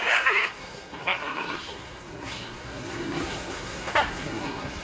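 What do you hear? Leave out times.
Wolves squabbling over a deer carcass.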